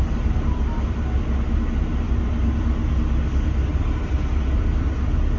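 Steady low rumble of a KiHa 183 series diesel express train under way, heard inside the carriage.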